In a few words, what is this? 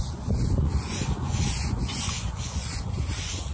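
scrubbing brush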